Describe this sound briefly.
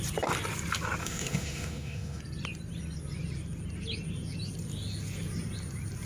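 Open-air ambience at a flooded field edge: a steady low hum, a thin high steady tone, and faint scattered chirps and ticks.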